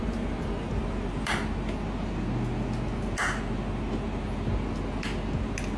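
Peacock mantis shrimp striking a crayfish with its clubs: a handful of sharp clicks, unevenly spaced a second or two apart, over a steady low hum.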